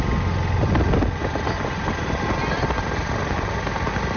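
Auto-rickshaw engine running as the three-wheeler drives along the road, with wind rumbling on the microphone. It is a steady, dense rumble that eases slightly about a second in.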